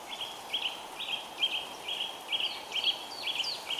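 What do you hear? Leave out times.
Forest ambience.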